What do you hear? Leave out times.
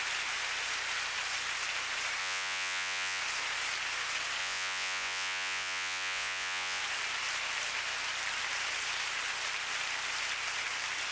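Theatre audience applauding steadily, a dense, even clapping that keeps up without a break.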